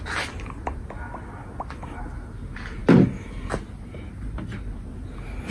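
Handling sounds around a car's exterior door handle: a few light clicks and taps, with one sharp knock about two and a half seconds in.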